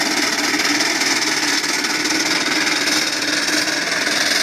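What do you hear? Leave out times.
1907 18-horsepower Avery undermounted steam traction engine working under load as it pulls a plow, with a steady, continuous mechanical clatter and chuff.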